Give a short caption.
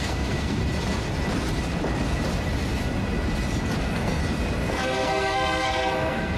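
Freight train of covered hopper cars rolling past close by: a steady low rumble and clatter of wheels on rail.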